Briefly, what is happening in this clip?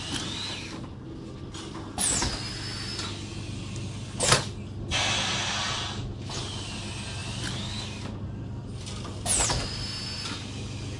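Screen-printing press with a motorized print head cycling over a steady machine hum.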